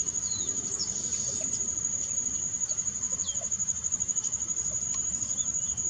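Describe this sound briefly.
An insect trills in one continuous, steady, high-pitched tone, cricket-like, with faint short bird chirps scattered through it.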